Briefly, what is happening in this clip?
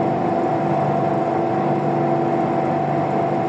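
Tuna fishing vessel's engine and deck machinery running steadily, a loud hum with several steady tones.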